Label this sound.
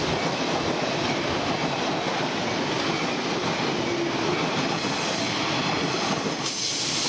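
train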